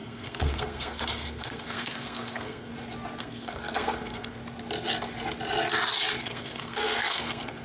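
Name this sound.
paper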